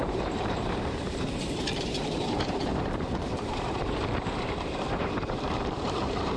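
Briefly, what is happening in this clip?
Intamin inverted roller coaster train running through the course: a steady rumble of the wheels on the steel track and wind buffeting the microphone.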